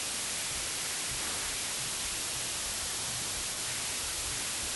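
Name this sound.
torch flame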